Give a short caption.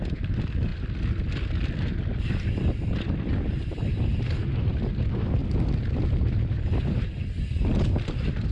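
Wind rushing over the camera microphone with the continuous rumble of a mountain bike rolling down a dirt and leaf-strewn trail, the bike rattling and clicking over bumps.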